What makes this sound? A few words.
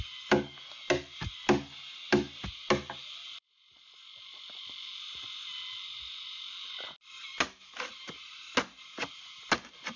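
wood chopping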